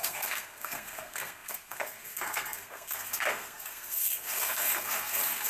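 Flexible PVC electrical conduit being handled and pushed into place against a brick wall: scattered light knocks and taps, with a soft scraping rustle in the second half.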